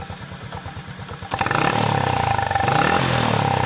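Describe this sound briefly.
Honda Supra motorcycle's single-cylinder engine running through a fitted bus-style 'Jetbus' exhaust. It idles with an even low pulsing.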